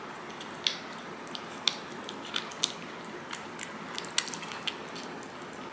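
A kitten eating soft wet food from a ceramic bowl: faint, irregular little wet clicks and smacks of licking and chewing, thickest through the middle of the stretch.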